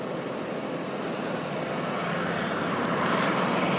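Road traffic on a bridge, a steady noise of passing vehicles that grows slowly louder as one draws nearer.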